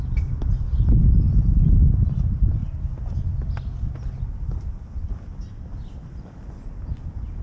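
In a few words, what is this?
footsteps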